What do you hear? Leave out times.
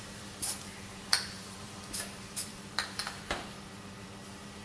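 Aerosol spray-paint cans and a metal tray being handled.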